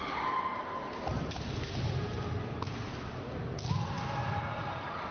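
Kendo bout: sharp knocks of bamboo shinai and thuds of bare feet stamping on a wooden floor, with the fighters' long drawn-out kiai shouts early on and again about three and a half seconds in.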